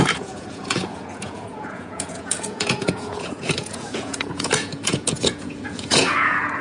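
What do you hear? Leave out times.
Hand tools working on the rusty sheet-steel body of an old spring dial scale as it is taken apart: irregular metal clicks, scrapes and knocks.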